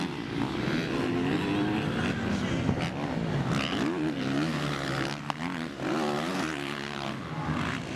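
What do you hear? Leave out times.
Several motocross bikes' engines revving as they race past on a dirt track, their pitch rising and falling as they accelerate and shift, with several engines overlapping throughout.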